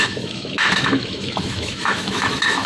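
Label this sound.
wok stirring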